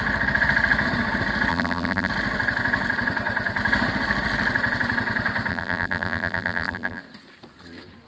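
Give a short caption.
Motorcycle engine running under way with wind rush on an onboard camera microphone.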